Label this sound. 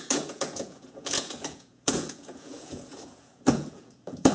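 cardboard box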